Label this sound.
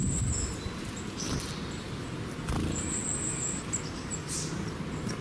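songbird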